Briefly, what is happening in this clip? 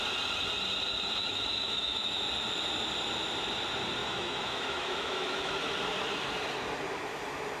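Class 350 Desiro electric multiple unit pulling away: its traction equipment gives the typical Desiro whine, several steady high tones at once, that grows louder as the train gathers speed and passes.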